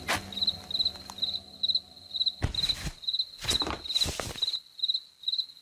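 Crickets chirping steadily, about two chirps a second, with a few soft knocks and a brief splash in the middle as hands dip into a water barrel.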